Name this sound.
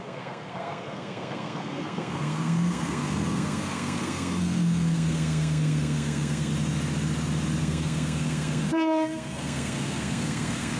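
train horn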